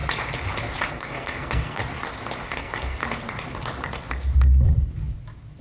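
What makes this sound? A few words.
applause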